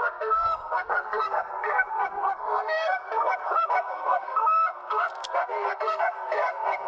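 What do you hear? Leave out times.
A flock of geese honking continuously, with many calls overlapping into a steady clamour. Now and then a low rumble of wind or handling sits under it.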